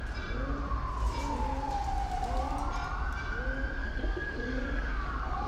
Cluj-Napoca, centre, backyard - Cluj-courtyard-ambient
Sound of the morning city center from the courtyard of Casa Municipala de Cultura